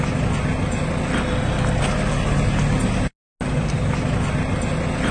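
Vehicle engine running steadily at low speed as it pulls away slowly, with a brief dropout just before three and a half seconds in.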